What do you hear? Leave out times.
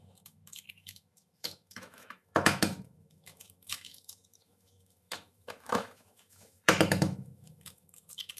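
Eggs cracked one after another on the rim of a non-stick frying pan.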